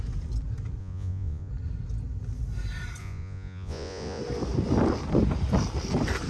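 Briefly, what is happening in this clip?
Low, steady rumble of a car driving slowly, heard from inside the cabin.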